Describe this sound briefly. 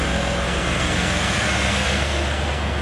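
EMD G22CU diesel-electric locomotive's two-stroke V12 EMD 645 engine running under load as the locomotive pulls away.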